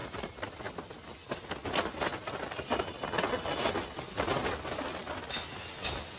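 Storm wind and heavy rain rushing over a phone microphone, with irregular pattering and scattered knocks.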